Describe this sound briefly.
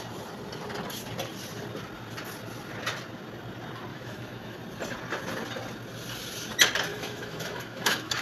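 Scattered sharp clicks and knocks as the right-side cover and latches of a Canon imageRUNNER office copier are handled by hand, opened and pushed shut to clear a paper jam.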